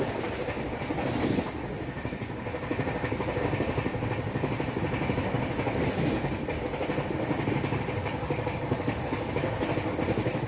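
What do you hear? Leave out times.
Track sound of an LHB passenger coach running at speed, heard at the open coach door: a steady, dense rush of wheels on rails.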